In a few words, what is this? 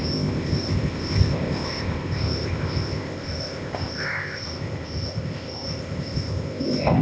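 insect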